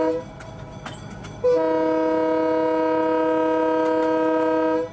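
GE 70-tonner diesel locomotive's air horn heard up close from the cab: a short blast, then a long steady blast of about three seconds, sounding a chord of several notes. This is the short-then-long close of the grade-crossing signal. The wheels click over rail joints underneath.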